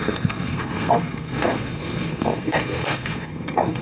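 Clicks and light knocks of a Sun 611 drive enclosure's beige case being handled and its cover worked loose, with two sharp clicks close together about three seconds in.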